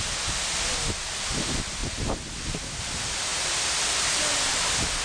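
Water pouring down the ribbed, curved wall of a large fountain waterwall, a steady loud rush of falling water splashing into the basin. A few low thumps on the microphone come between about a half and two and a half seconds in.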